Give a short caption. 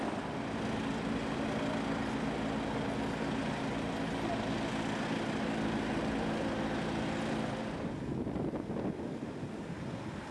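Engine of an aircraft towing tractor running steadily as it moves a C-47 Dakota, a steady hum over a broad rumble.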